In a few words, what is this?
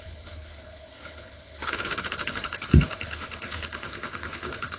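Stirling engine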